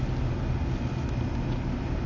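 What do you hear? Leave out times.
Steady mechanical hum and hiss, with a few faint light clicks.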